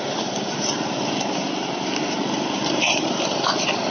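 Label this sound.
clicks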